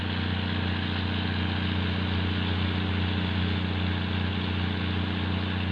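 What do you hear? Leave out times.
Fishing boat's diesel engine running steadily with a deep, even hum.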